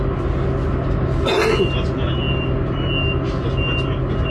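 Steady running hum of a Talent 2 (class 442) electric multiple unit, heard on board. About one and a half seconds in comes a brief loud rush of noise, and in the second half a faint high-pitched tone comes and goes.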